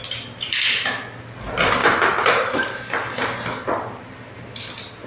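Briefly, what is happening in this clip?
Ferric chloride being scooped with a spatula from a plastic jar and tipped into a plastic tub of water: scraping and rattling, with four sharp knocks.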